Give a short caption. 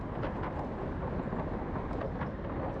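Bicycle rolling over a wooden plank deck.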